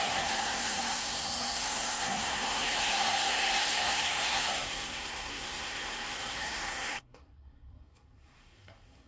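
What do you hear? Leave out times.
Hair dryer blowing over a wet watercolour wash to dry it: a steady rush of air with a steady whine.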